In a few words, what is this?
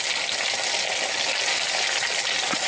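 frying oil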